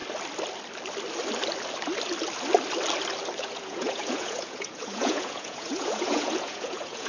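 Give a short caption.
Small lake waves lapping and splashing irregularly against the rocks and snowy shore.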